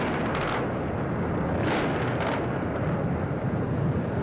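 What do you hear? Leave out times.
Low rumble of bombing explosions, picked up live by a news camera's microphone.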